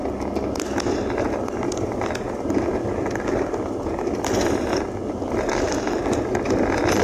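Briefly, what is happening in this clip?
Tyres rolling over a rough dirt road: a steady rumble with frequent rattles and knocks as the vehicle jolts over bumps and ruts.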